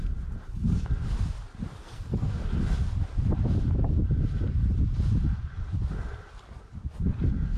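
Footsteps swishing and crunching through tall dry field grass, with a low rumble of wind and body movement on the microphone.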